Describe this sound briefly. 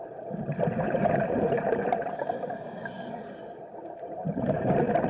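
Scuba regulator breathing heard underwater.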